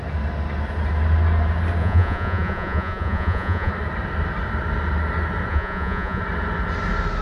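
Tamiya 1/14 Mercedes-Benz 1850L RC truck driving slowly: a steady low diesel-like engine drone with a thin whine above it, swelling slightly a second or two in.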